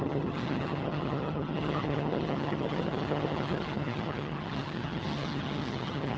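Wind buffeting the microphone over small sea waves washing and splashing in the shallows.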